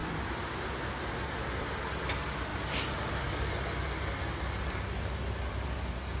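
Ford F-150 pickup idling, a steady low rumble, with a sharp click about two seconds in and a short hiss just after.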